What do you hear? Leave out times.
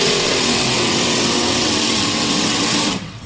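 Supercharged multi-engine modified pulling tractor at full throttle under load: a loud roar whose engine note slowly sinks as the sled bogs it down.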